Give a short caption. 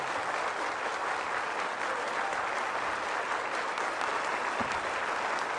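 Audience applauding, dense overlapping clapping held at a steady level.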